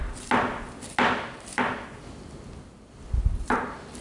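Chef's knife rough-chopping cauliflower florets on a cutting board: four quick knife strikes about half a second apart, a pause, then another chop near the end.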